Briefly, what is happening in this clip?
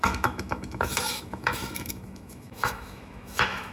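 Kitchen knife chopping food on a wooden cutting board.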